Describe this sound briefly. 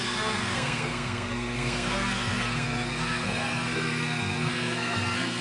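Small rotary tool (Dremel) spinning a polishing wheel against a Zippo lighter's metal case.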